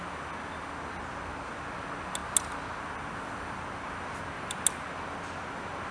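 Gauge-cluster push button on a Honda NM4 clicking, each press and release a quick double click, about every two seconds as the LCD backlight colour setting is stepped through. A steady low hiss and hum sits underneath.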